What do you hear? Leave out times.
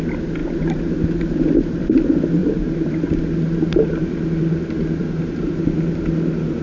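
Boat engine heard through the water as a steady low hum.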